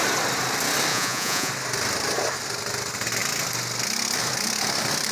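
Quad ATV engines running as the machines ride off one after another up a muddy trail.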